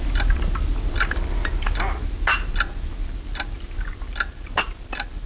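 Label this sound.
clock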